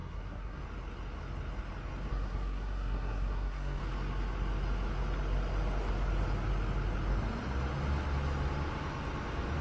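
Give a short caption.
Road and engine noise inside a moving car: a steady low drone under a hiss.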